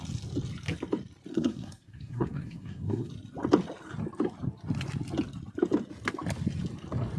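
Wet gillnet being hauled into a wooden boat and fish worked out of it: water dripping and splashing, with irregular small knocks and rustles over a steady low rumble.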